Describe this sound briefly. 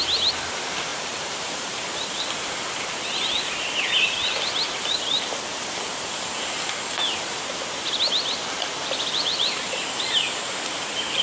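Small birds chirping in short, falling calls.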